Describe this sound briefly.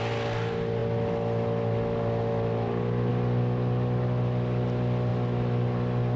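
Gladiator 9.8 outboard motor running under way, new and being run in.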